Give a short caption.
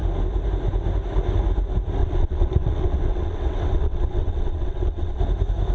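Road bicycle riding at race speed: steady wind rush buffeting the camera's microphone, with tyre noise on the track's asphalt underneath.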